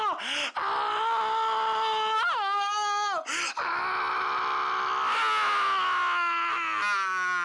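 A person's long drawn-out falling scream, held in loud steady notes with two short breaks for breath, the pitch sliding down near the end.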